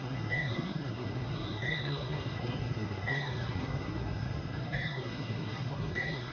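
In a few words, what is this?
bird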